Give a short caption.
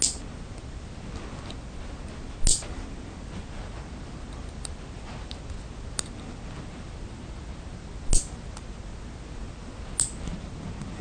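Standard fingernail clippers snipping through fingernails.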